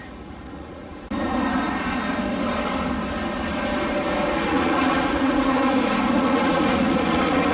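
Jet engines of a Boeing 737 MAX 8 (CFM LEAP-1B turbofans) on landing approach, a steady engine hum with a whining tone. The sound cuts in abruptly about one and a half seconds in and keeps getting louder as the aircraft comes closer.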